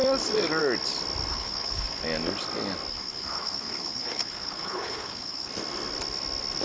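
A cricket trilling steadily on one high pitch.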